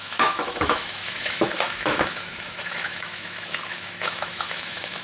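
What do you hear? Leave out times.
Bacon sizzling steadily in a frying pan.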